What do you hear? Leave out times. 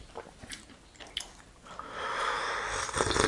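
A person slurping sips of tea from a mug.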